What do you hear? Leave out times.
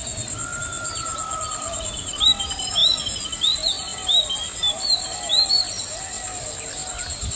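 Countryside ambience of several birds chirping and calling over a steady, high-pitched insect trill. A run of quick rising chirps repeats over and over, with lower warbling calls beneath.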